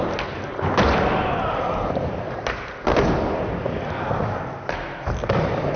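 Skateboard rolling across indoor skatepark ramps, the wheels running steadily. The board thuds about half a second in, hardest about two and a half seconds in, and again more lightly about four and a half seconds in.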